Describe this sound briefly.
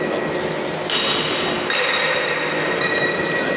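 Iron barbell weight plates clinking against each other and the bar as the load is changed, each knock leaving a high metallic ring. There are three knocks.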